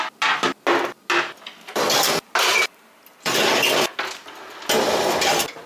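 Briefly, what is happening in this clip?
Small ceramic cocottes clinking down one after another onto a metal baking tray.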